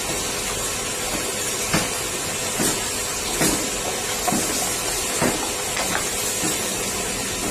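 Crab pieces being tossed in tapioca flour in a stainless steel bowl: a few light knocks and clinks of shell against the metal over a steady background hiss.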